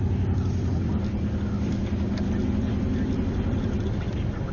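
Steady engine hum and road noise of a vehicle being driven, heard from inside the cab.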